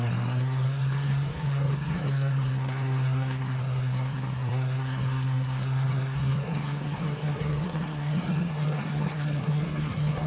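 Truck engine idling with a steady low rumble. From about six and a half seconds in, the rumble settles into an even pulsing chug.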